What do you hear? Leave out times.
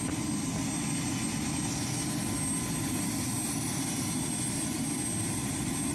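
Helicopter's turbine engine running on the ground, a steady rumble with a thin high whine held throughout.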